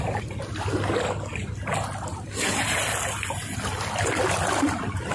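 Small sea waves lapping and splashing at the shoreline, with a brief louder rush of noise about halfway through.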